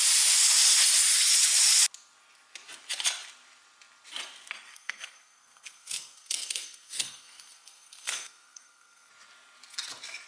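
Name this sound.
hand tools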